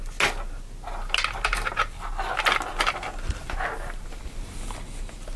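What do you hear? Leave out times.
Plastic clicks and rustling of wires as small connector plugs and wiring are worked loose from a cordless vacuum's plastic housing half.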